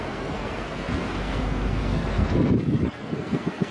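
Wind buffeting the microphone of a handheld camera carried while walking, a low rumble that falls away about three seconds in, followed by a few short knocks.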